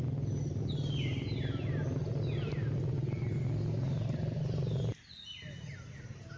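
A low, steady engine rumble, like a motor vehicle running, cuts off abruptly about four and a half seconds in. Short, high, falling chirps sound over it throughout.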